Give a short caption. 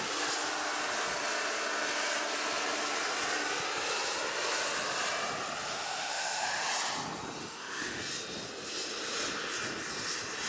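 Turbine engine and rotor of a radio-controlled scale CH-53 helicopter running steadily as it flies low.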